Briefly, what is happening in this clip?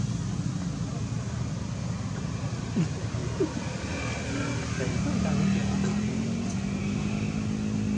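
A motor vehicle engine running, its pitch slowly rising and falling.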